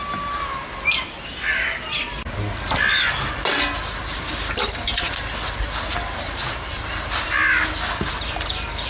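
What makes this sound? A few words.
crow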